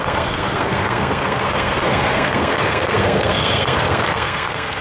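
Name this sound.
tyres on gravel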